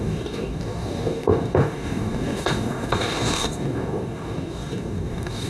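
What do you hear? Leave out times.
A silicone spatula scrapes thick cake batter off the inside of a stainless-steel mixing bowl and into a metal bundt pan. It gives soft scraping and a few sharp knocks of metal.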